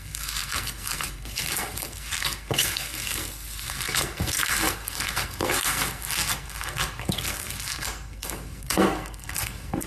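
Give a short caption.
Hands squishing and kneading glossy slime mixed with foam beads in a glass dish, giving a dense run of wet crackles and small pops.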